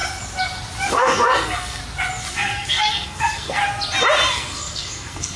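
A dog barking: two quick barks about one and a half seconds in and another about four and a half seconds in.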